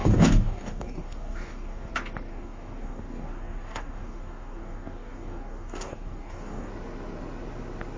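A loud thump about half a second in, then the Mazda Bongo's electric window blind lowering: a steady hum broken by a few sharp clicks.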